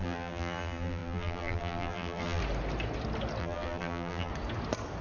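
Hot oil in a deep fryer sizzling, with many sharp irregular crackles and pops.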